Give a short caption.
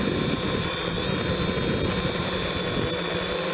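Electric motors and propellers of a hexacopter drone, heard from its own onboard camera.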